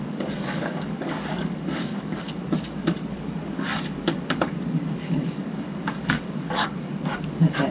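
Diced onion scraped off a plastic cutting board into a skillet of broth, then a spoon stirring and scraping in the pan, a run of irregular clicks and scrapes from about three and a half seconds in.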